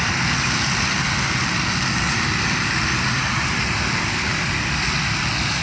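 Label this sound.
rumble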